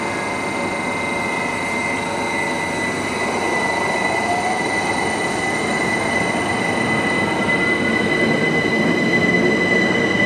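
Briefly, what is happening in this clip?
London Overground Class 378 electric train pulling out of the station: traction motors whining and climbing in pitch as it accelerates, over wheel-and-rail running noise and a steady high-pitched tone.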